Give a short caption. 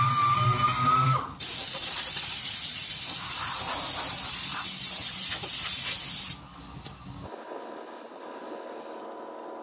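A small power sander whines briefly.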